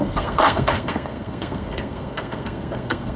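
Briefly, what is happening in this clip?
Light clicks and knocks of plastic and metal parts as a new Coocher 62cc chainsaw's side plate is worked into place over the bar and chain brake.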